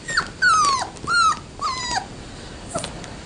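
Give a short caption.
Four-week-old standard poodle puppy whining.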